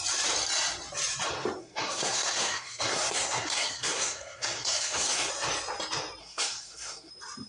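A hoe chopping and scraping into soil mixed with rocks: repeated gritty scrapes with metallic clinks, about one stroke a second, dying away near the end.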